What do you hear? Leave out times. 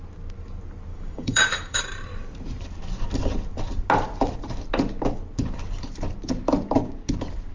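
Wooden pestle pounding king chilies into a paste in a wooden mortar: a rapid run of dull knocks.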